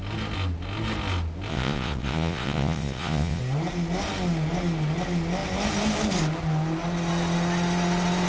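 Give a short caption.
Rally-prepared Renault Clio Williams' 2.0-litre four-cylinder engine heard from inside the cabin.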